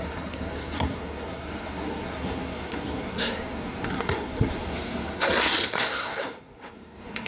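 A cordless power tool run briefly against one of the caps on a John Deere pump's outer housing, loosening it: a loud burst of about half a second around 5.5 s in, then a falling whine as the motor winds down. Scattered clicks and knocks from handling the tool and parts come before it.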